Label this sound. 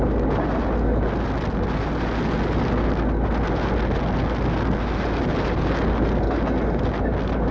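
locomotive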